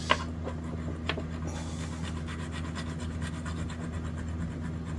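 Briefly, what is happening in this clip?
A steady low hum, with a few light clicks and soft rustles from a new potentiometer and a length of wire being handled by hand.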